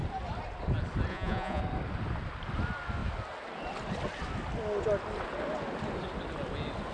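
Wind buffeting the microphone, over choppy water splashing and slapping against a plastic kayak hull as it is paddled along.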